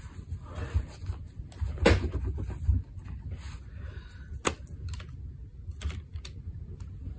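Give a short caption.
Scattered light taps and clicks of small craft items being handled and set down on a tabletop, with a few sharper knocks.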